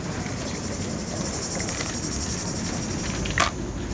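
Cicadas buzzing in a steady, high, finely pulsing drone, with one short sharp sound near the end.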